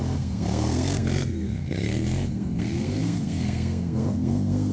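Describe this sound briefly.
ATV engine running and revving up and down repeatedly as it is ridden, with scattered knocks and rattles.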